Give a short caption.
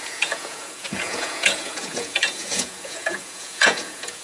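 Wrench on the belt tensioner bolt of a truck engine being worked in a cramped spot: scattered, irregular metal clicks and taps.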